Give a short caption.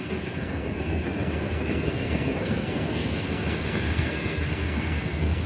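Freight train cars, covered hoppers and bulkhead flatcars, rolling past on steel rails: a steady rumble and clatter of wheels on the track.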